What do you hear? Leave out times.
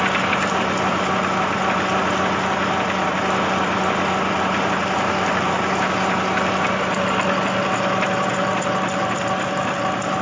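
Tractor diesel engine running at a steady speed under load, driving a tubewell pump through a line shaft and belt pulley: an even, unchanging mechanical hum.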